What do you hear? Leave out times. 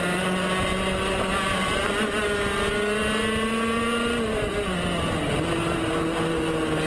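Onboard sound of a 125cc two-stroke TaG racing kart engine at race pace, its pitch climbing steadily on the straights and dropping sharply as it lifts into each corner, several times over.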